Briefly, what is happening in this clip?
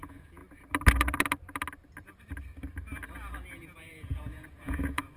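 Indoor futsal play heard from a camera worn by a player on the court: irregular sharp knocks of the ball being kicked and of footfalls and jolts on the camera, loudest in a few clusters, over a low steady background and players' calls.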